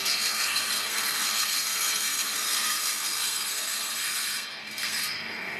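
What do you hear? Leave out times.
Table saw cutting a block of wood, the blade running loud and steady through the cut.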